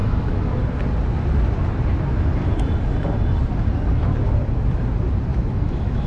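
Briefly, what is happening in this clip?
Busy city street ambience.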